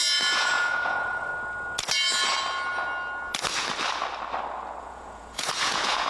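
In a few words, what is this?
gunshot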